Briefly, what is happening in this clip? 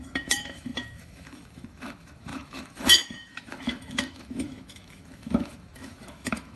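Metal tire irons clinking, knocking and scraping against a lawn tractor's wheel rim as the tire bead is pried off, an irregular run of sharp metallic clinks, a few of them ringing briefly.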